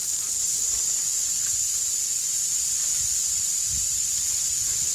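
Chopped bell peppers and onions sizzling in bacon grease on a hot flat-top griddle: a loud, steady, high hiss.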